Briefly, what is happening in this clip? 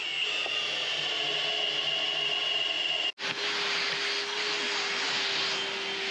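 Shop vacuum running, its hose sucking steel drill chips off a steel sheet.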